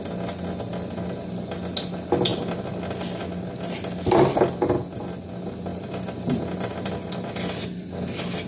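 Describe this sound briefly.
Thin stream from a kitchen tap trickling into a stainless steel sink, with small knife scrapes and clicks as a mango is peeled by hand.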